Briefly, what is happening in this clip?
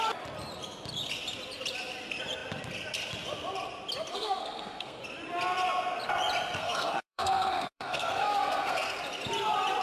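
A basketball bouncing on an indoor court during play, with the sharp strikes of dribbling, under voices that carry on almost throughout in the echoing hall.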